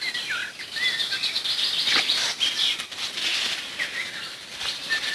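Small songbirds calling and singing, a scatter of short high chirps and whistled notes, with one held whistle near the end. A few brief rustles are heard among them.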